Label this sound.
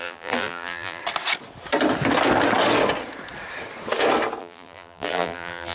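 handling noise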